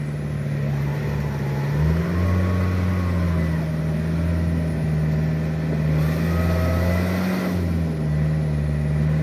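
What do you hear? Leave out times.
Diesel farm tractor engine running under load while pulling a rotary tiller through a rice paddy, its pitch wavering up and down as the load changes.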